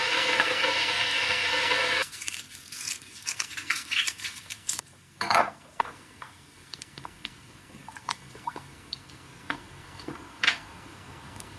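A loud, steady noise stops sharply about two seconds in. Light clicks and knocks follow as a cream carton and a glass measuring jug are handled on a wooden counter, with one louder knock about five and a half seconds in, when the jug is set down.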